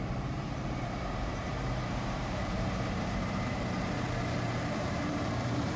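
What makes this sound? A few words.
train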